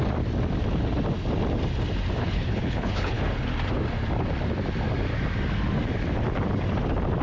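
Adventure motorcycle engine running steadily while riding a rough dirt track, with wind buffeting the helmet-mounted microphone.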